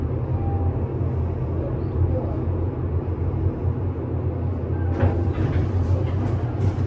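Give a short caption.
Traction elevator car descending with a steady low ride hum.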